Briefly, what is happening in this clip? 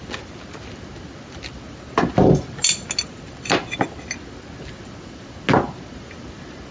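Gloved hands handling a mug wrap clamp and a hot sublimation mug: scattered light clicks and a few knocks.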